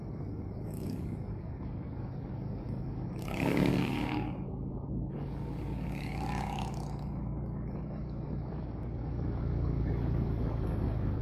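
Harley-Davidson touring motorcycle's V-twin engine running steadily under way, with wind rushing over the bike. About three and a half seconds in there is a brief, louder rush of noise, and a smaller one comes near the end.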